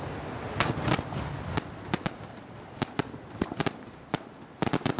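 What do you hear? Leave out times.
Daytime aerial fireworks: a dense, irregular barrage of sharp bangs from small shells bursting in the sky.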